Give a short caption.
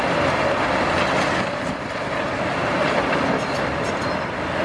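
CAT 349E tracked excavator working under load, its diesel engine and hydraulics running steadily while the demolition crusher on its arm bites and breaks reinforced concrete, with continuous crunching and scraping of concrete and rebar.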